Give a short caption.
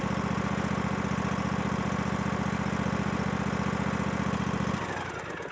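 Husqvarna riding lawn mower's engine running steadily.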